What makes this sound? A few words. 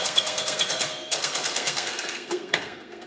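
mechanical clatter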